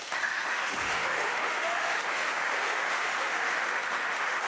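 Audience applauding, a steady clapping that starts abruptly and holds at an even level.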